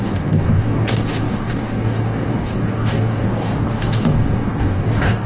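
Trading cards being handled: a scatter of soft clicks and rustles over a steady low hum.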